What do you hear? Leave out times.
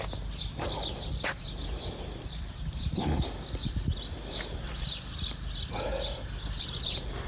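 Small birds chirping continuously in many short, high notes, with a few footsteps on paving.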